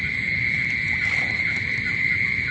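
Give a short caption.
Steady night-time insect chorus, a continuous high-pitched drone.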